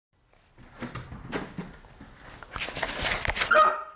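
Handling noise from objects being moved about: a scatter of clicks and scuffs from about a second in, then louder rustling and scraping, ending in a short high-pitched tone.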